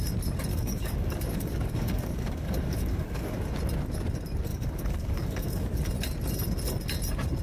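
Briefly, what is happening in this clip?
Team of two mules dragging a large tractor-tire drag over loose dirt: a steady low rumble of the tire scraping the ground, with hoofbeats.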